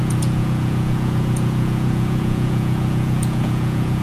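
Steady low hum of background noise in a small room, with a few faint, sharp mouse clicks as menu items are picked.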